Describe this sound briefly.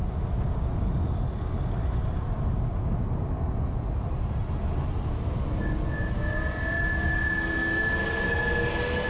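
Wind rumble on the microphone of a moving bicycle.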